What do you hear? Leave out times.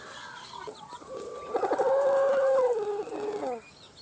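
Domestic chickens calling: a few short clucks.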